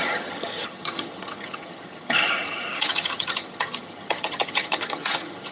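Typing on a computer keyboard: faint key clicks in quick runs, with one louder keystroke near the end.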